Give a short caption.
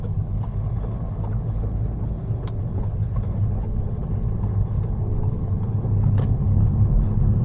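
Inside the cabin of a Citroën Berlingo with the BlueHDi 130 diesel, low engine and road rumble, gradually growing louder as the van speeds up onto the motorway.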